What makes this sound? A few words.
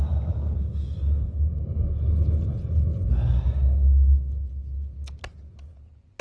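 telephone keypad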